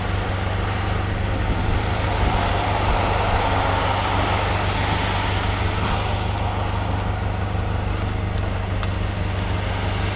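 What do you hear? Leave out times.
Cat 568 shovel logger's diesel engine running steadily, its sound swelling and easing a few times as the machine works under load.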